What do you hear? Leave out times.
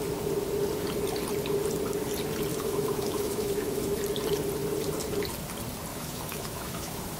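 Guinness stout poured in a thin stream from a can into a slow cooker over potatoes and vegetables.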